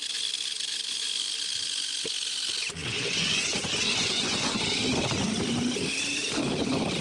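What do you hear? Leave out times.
Engines revving.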